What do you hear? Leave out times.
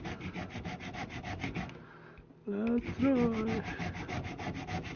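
Small hand saw cutting through the hard plastic case of a power adapter, in quick back-and-forth strokes with a few short pauses; the case has no screws, so it is being sawn open.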